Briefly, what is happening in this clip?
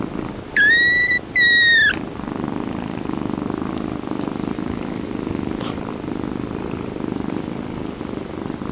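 Kitten purring steadily.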